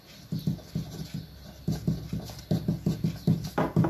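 Pen writing on paper on a desk: a run of short, irregular strokes and light taps as a word is written, starting about half a second in.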